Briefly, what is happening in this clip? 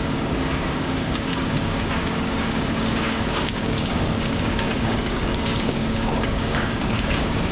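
Tunnel boring machine cutterhead grinding through the last of the rock at breakthrough: a loud, steady grinding with a dense crackle of breaking and falling rock over a low machine hum.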